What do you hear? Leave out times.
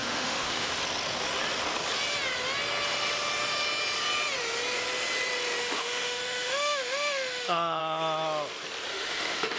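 Radio-controlled drift cars running on asphalt: a steady hiss of noise, with whines that rise and fall in pitch in the later part.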